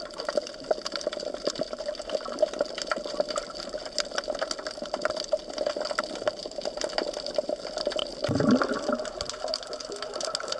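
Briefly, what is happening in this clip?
Underwater ambience picked up by a submerged camera.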